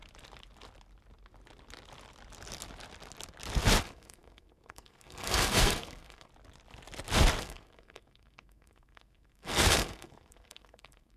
Sound effects > Human sounds and actions
RAINCOAT FOLEY AKG-C414 03
Unprocessed, Clean Thin-Sheet plastic polythene poncho Raincoat foley with various movements recorded in studio with an AKG-C414 XL- II condenser microphone (Cardioid Configuration). Recording done in Reaper 7.42. Recording is done very close to the microphone, so you may have to do a highpass and reduce volume for most purposes. Recommended use is to take small bits from the longer sound to suggest movement. Recorded at the World University of Design sound studio, Sonipat, Delhi NCR, India.